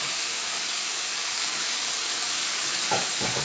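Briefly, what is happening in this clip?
Beef pieces sizzling steadily as they brown in a frying pan, with a few sharp clicks and scrapes of a utensil stirring them.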